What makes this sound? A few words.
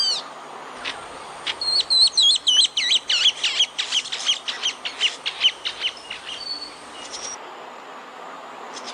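kingfisher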